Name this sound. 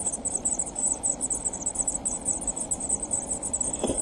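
bird chicks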